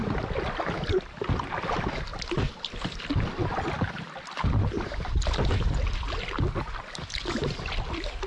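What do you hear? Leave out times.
Paddle strokes in the water from an inflatable pack raft crossing a river: irregular splashes and drips with scattered sharp knocks.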